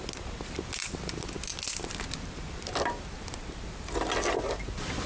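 Wood fire of thin dry twigs crackling in a clay stove: irregular sharp snaps and pops, with the loudest pops about a half and one and a half seconds in and a quick flurry of crackles near the end.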